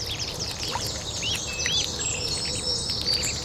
Atlantic Pond, Ballintemple, Cork, Ireland - Ducklings Feeding
A mother duck bringing her nine ducklings to feed in a small muddy puddle in the grass on the edge of the pond. The ducklings are very quiet at the start of the recording as I wanted to keep the sense of them approaching, but by the middle they're right up next to the microphone. I'd seen them use this puddle the previous day so in the morning I left my microphone there and waited for them to come along. Their cheeps, wing splashes, beak snaps and bloops, and the sounds the mother uses to talk to her chicks are all amazing. While they were feeding two hooded crows flew over (to try and catch a duckling for breakfast). Mother duck chased them away, and you can hear me running across to scare the crows too. Recorded with a Zoom H1.